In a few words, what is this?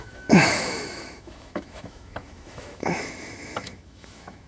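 breathing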